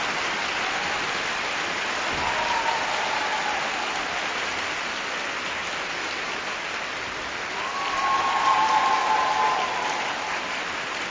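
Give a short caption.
Ice show audience applauding steadily.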